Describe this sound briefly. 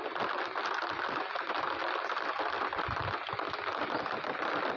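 Steady rain pattering, a dense crackle of many drops, with a few short low rumbles of wind on the microphone.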